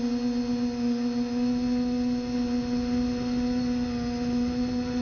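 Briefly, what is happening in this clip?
Multirotor's brushless motors and propellers, driven by SimonK-flashed ESCs, humming in flight as heard from the onboard camera.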